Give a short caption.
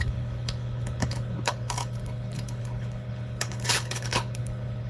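Scattered sharp clicks and crackles of PLA plastic as the support raft is peeled and snapped off a large 3D print.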